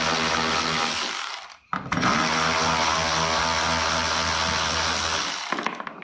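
Milwaukee cordless ratchet backing out the 10 mm bolts that hold a headlight, with a steady motor whine in two runs. The first run stops about one and a half seconds in; the second runs from about two seconds in until shortly before the end. A few light clicks and knocks follow as the tool is lifted off.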